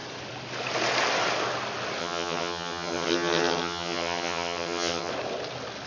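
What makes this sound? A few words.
waves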